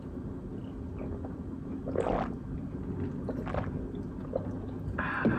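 Beer being drunk from cans: gulping and swallowing, with a short louder rush of noise near the end.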